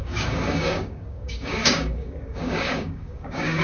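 Electrical cable being pulled by hand through conduit, a rubbing scrape with each pull, four pulls about a second apart.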